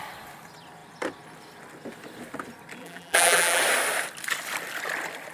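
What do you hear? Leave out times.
A small metal jonboat being boarded and launched: knocks and rattles of gear and a wooden paddle against the hull, with water sloshing.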